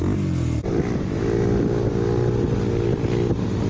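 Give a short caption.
Honda 400EX quad's single-cylinder four-stroke engine revving up and down over and over as it accelerates and shifts through the gears.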